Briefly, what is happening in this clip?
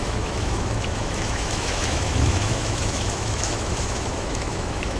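Harbour water lapping with wind rushing over it: a steady noisy wash with a low rumble underneath.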